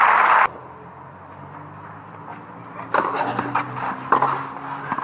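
Crowd applause that cuts off abruptly under half a second in. After a short quiet, a tennis ball is struck by rackets in a rally: a sharp crack about two and a half seconds in, lighter ticks, then a louder crack over a second later.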